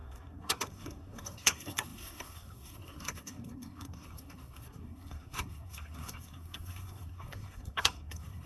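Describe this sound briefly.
Small wrench loosening 10 mm radiator mounting bolts: scattered, irregular metallic clicks and clinks with handling noise in between.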